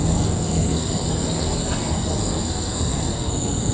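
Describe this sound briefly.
Steady high-pitched drone of an insect chorus.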